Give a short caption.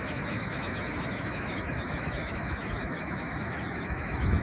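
Waterfall: water falling over granite rocks into a pool, a loud steady rushing hiss.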